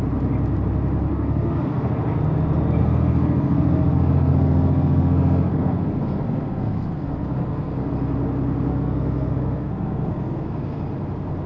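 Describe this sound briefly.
Running sound of an Isuzu PKG-LV234N2 city bus, heard on board, with its six-cylinder turbo diesel under load.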